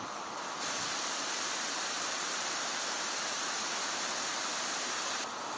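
River water rushing steadily over rocks and shallow rapids.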